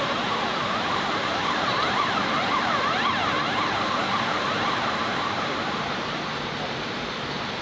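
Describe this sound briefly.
Steady loud machinery noise in a heavy forging shop.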